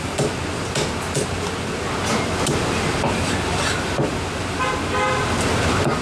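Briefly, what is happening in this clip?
Heavy cleaver chopping roast meat on a thick wooden chopping block.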